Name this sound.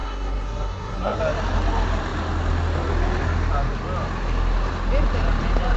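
car horn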